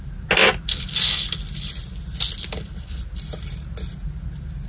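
A sharp tap about half a second in, then a brief faint crinkly rustle and a few light clicks: small jewelry pieces and their packaging being handled.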